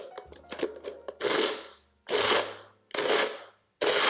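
NutriBullet blender pulsed four times, grinding rolled oats and dates into a coarse crumble. The last pulse runs about a second, and a few clicks come first as the cup is pressed onto the motor base.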